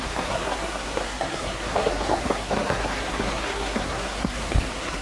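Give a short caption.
Steady hiss of an old film soundtrack.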